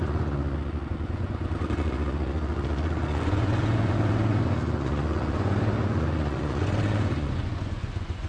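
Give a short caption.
Jon boat's gas outboard motor running.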